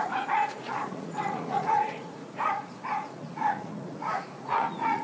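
A dog barking repeatedly in short, quick barks, about two or three a second.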